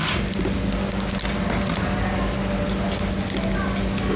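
A short rustle, then faint scattered clicks and light taps of a metal spinning fishing reel being handled and turned over in the hands, over a steady low hum.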